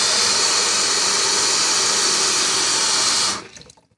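Bathroom sink tap running steadily into the basin, shut off abruptly about three and a half seconds in.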